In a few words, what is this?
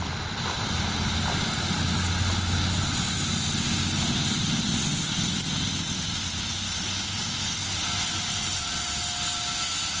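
steam whistle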